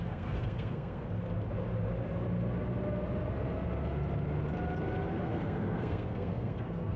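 Engine and road rumble heard from inside a moving vehicle, steady throughout, with a faint whine that rises slowly in pitch between about one and a half and five and a half seconds in.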